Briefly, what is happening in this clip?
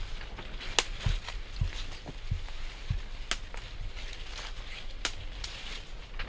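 Tomato foliage rustling as leaves are broken off by hand, with a few sharp snaps of leaf stalks spread through.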